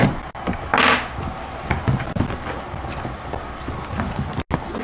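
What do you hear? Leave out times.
Sealed cardboard box being cut open with diagonal cutters: packing tape snipped and cardboard rustling and scraping in several short bursts.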